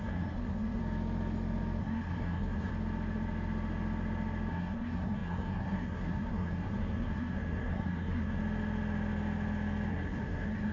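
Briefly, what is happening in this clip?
Kubota BX23S compact tractor's three-cylinder diesel engine running at a steady speed as the tractor drives along.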